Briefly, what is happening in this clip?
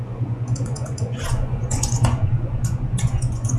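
Typing on a computer keyboard.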